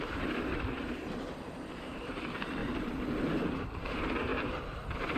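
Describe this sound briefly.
Hardtail mountain bike's knobby tyres rolling fast over hardpacked dirt, with wind rushing over the action camera's microphone.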